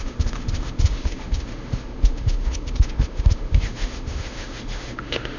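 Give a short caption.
Close-miked hand sounds: fingers plucking and flicking near the microphone, making many short clicks and soft low thuds.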